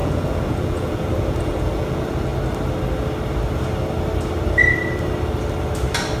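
1984 Dover Traditional elevator car travelling in the hoistway: a steady low rumble with a faint hum, a brief high beep about four and a half seconds in, and two sharp clicks near the end.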